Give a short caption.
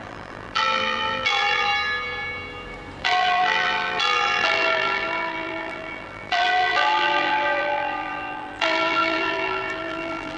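Five church bells of a peal cast by Angelo Ottolina in 1947, swung and rung in a Bergamasque 'concerto solenne'. Quick runs of strokes at several pitches are broken by pauses in which the ring dies away.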